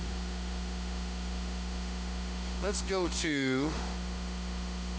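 Steady electrical mains hum running under the recording, with a brief spoken word about three seconds in.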